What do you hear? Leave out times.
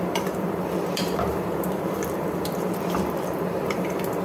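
A long spoon stirring milk, water, rice and vegetables in a stainless-steel pressure cooker pot, with scattered clinks of the spoon against the pot.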